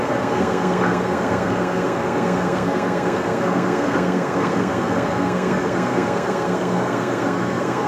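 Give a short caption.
Stepper motors of a CNC pen-drawing machine humming steadily as they drive the pen across the paper.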